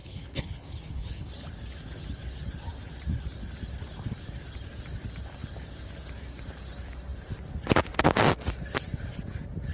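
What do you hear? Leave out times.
Steady low rumble of wind on the microphone by open water.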